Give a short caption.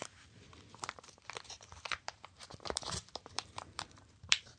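Card-and-plastic retail blister pack crinkled and flexed between the fingers close to the microphone: dense, irregular sharp crackles in clusters with short lulls.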